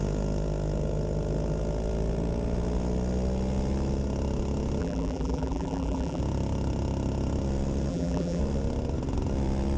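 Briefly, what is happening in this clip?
Small go-kart engine running close to the microphone, its pitch rising and falling several times as the throttle is opened and eased.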